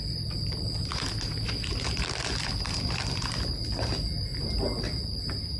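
Crinkly wrapper of a glazed curd-cheese bar rustling and crinkling in the hands, with scattered faint clicks, loudest about halfway through.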